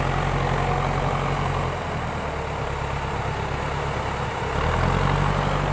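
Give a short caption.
JCB backhoe loader's diesel engine running close by, its revs stepping up and down repeatedly as the machine works.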